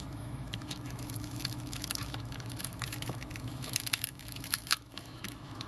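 Shattered screen glass and adhesive of a Galaxy S5 crackling and clicking as the broken display is handled and lifted from the phone's frame, many small irregular clicks over a steady low hum.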